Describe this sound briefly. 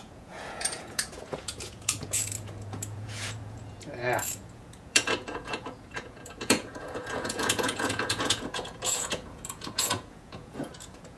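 Metal engine and transmission cases being handled and set down on a workbench: a string of sharp knocks and clunks, with metal parts rattling and scraping in between.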